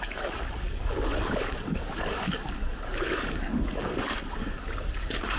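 Wind rumbling on the microphone, with irregular steps crunching on wet gravel and a few sharp clicks, the loudest about four seconds in.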